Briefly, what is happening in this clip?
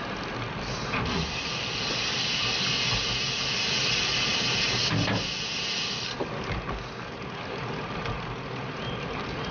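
Riding noise from a Lynskey Helix road bike: wind and tyre rumble.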